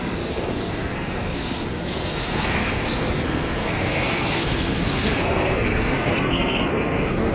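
Ocean surf breaking and washing up the sand in a steady rush, swelling a little louder partway through, with wind buffeting the microphone.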